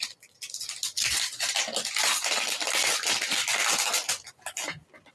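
Foil trading-card pack wrapper crinkling and tearing as fingers pull it open, a dense crackle that starts about a second in and stops shortly before the end.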